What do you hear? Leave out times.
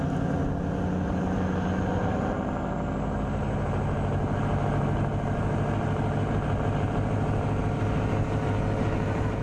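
Ferry KM. Barcelona IIIA's engines running steadily under way, heard from the open deck over the rush of water along the hull.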